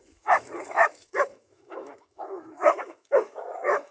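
Hunting dogs barking in quick succession, about two barks a second, as they bay and hold a caught wild boar.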